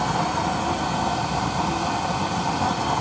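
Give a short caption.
Homemade used-oil burner stove running, a steady rushing noise that holds even throughout.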